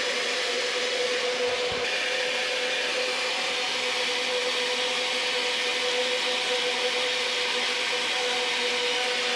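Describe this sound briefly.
Countertop glass-jar blender switched on and running steadily, puréeing lulo fruit into a smooth green mixture.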